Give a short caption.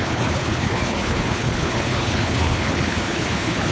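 Steady factory machinery din, a low hum under even noise, with three short sharp clicks.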